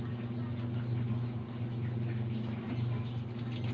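A steady low hum with a hiss over it, holding at a constant level, from the cooker under a steaming pot of soup.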